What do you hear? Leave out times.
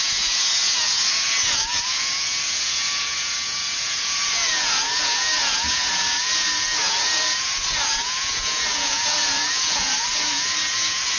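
Hand-held electric angle grinder grinding into wood, its high whine dipping in pitch again and again as the disc bites under load, over a steady hiss of abraded wood.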